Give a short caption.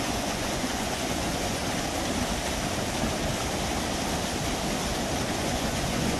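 Park fountain.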